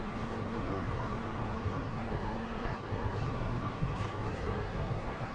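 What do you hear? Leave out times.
Running sound of a JR East 719-series electric multiple unit under way: a steady rumble of wheels on rail with a faint even hum and a few light clicks.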